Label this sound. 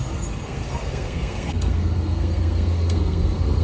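tram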